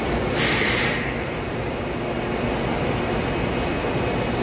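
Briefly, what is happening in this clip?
Steady machinery hum from a powered-up CNC turning center and the shop around it, with a couple of faint steady tones in it. Short hissing bursts break in several times.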